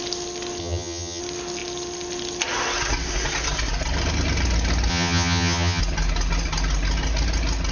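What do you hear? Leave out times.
Ford 351 cubic-inch marine V8 running on a test stand, its speed dipping and rising a few times.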